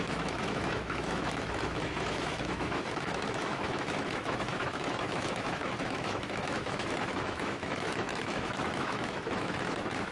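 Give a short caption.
Rain pattering steadily on a corrugated plastic roof: a dense, even crackle of many small taps.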